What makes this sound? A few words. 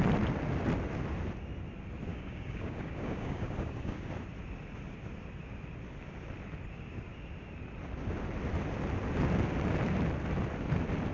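wind noise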